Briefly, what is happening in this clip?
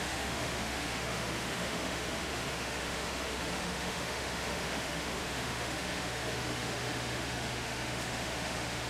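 Motorboat running steadily at speed: a constant rush of wind and water past the hull, with the low drone of its 4.3 MerCruiser V6 sterndrive underneath.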